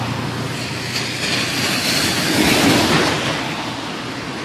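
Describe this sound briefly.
Car tyres hissing on a wet road as vehicles pass.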